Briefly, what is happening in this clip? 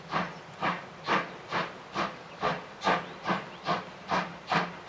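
DR class 52 two-cylinder 2-10-0 steam locomotive working hard with a loaded gravel train, its exhaust chuffing in an even beat.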